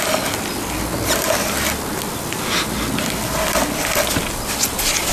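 A hand brace with an auger bit being cranked round to bore into wood: irregular scraping and creaking of the bit cutting, with scattered small clicks.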